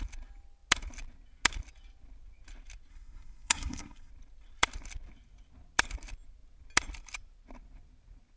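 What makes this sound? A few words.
shotgun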